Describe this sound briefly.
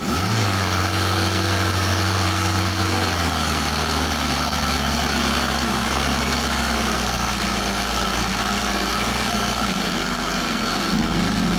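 OS Sirius 7 FR7-420 seven-cylinder four-stroke glow radial model engine with CH glow CDI ignition, driving a 24x10 propeller at high revs.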